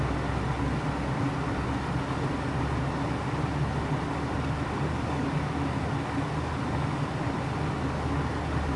Rte des Bauges, Entrelacs, France - Résonances
Le pont du Montcel au dessus du Sierroz, je place le ZoomH4npro dans un tuyau d'écoulement à sec, qui joue le rôle d'un filtre résonateur passe bande, colorant les bruits de l'eau et du passage des véhiculs.